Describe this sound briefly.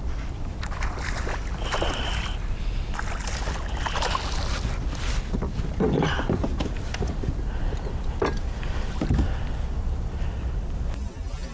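Wind rumbling on the microphone of a kayak on open water, with a few sharp knocks.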